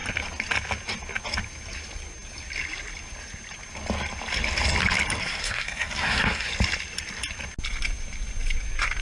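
Water sloshing and splashing in a hole in the ice as divers in drysuits shift about at its edge, with small knocks and scrapes. The splashing is loudest around the middle.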